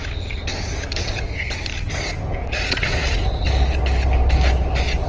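Aerosol can of wheel silver paint hissing in a series of short bursts as the trigger is pressed and released. It is held close to lay a heavy second coat on a plastic wheel trim.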